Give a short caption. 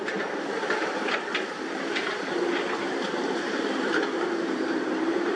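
Several Caterpillar hydraulic excavators working at once.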